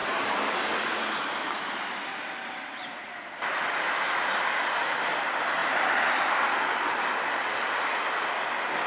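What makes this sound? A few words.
tram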